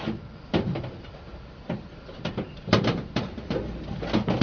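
Irregular light clicks and knocks of hands and a screwdriver working on a plastic RC truck chassis, a sharp tap every half second or so.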